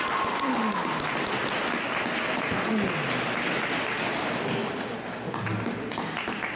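Audience applauding, with dense clapping that thins out and gets quieter about four and a half seconds in.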